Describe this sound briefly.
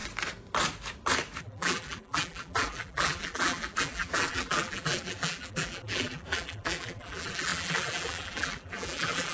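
Slime being squeezed and kneaded by hands.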